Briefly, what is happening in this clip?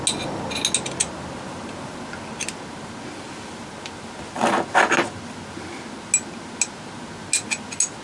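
Milling machine end mill cutting a brass crosshead.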